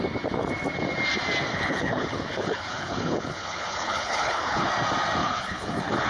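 Airbus A320-212 with CFM56 turbofans landing, its engines running at low approach power with a high whine that slides steadily down in pitch as the jet passes by and touches down.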